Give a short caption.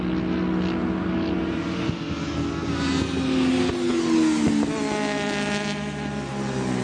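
Racing motorcycle engines running hard on the circuit, their notes falling and rising in pitch.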